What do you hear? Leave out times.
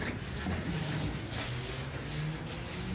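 Hand sanding with 600-grit sandpaper on the painted steel of a pickup bed: quick, scratchy back-and-forth rubbing strokes, flattening out a run in the single-stage paint.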